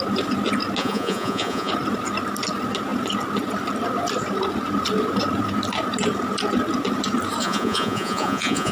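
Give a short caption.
Close-up eating sounds of a man chewing and slurping fried instant noodles: many irregular sharp clicks and smacks. A faint steady tone runs underneath.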